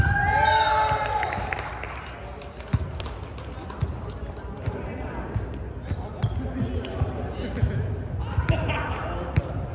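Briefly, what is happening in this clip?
Volleyball players shouting and calling out.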